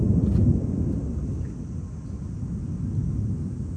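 Low rolling thunder rumble, loudest at the start and dying away over the next couple of seconds.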